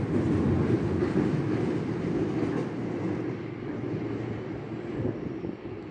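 London Underground Jubilee line 1996-stock train pulling out of the platform. Its low wheel-and-motor rumble slowly fades as the last cars clear the station.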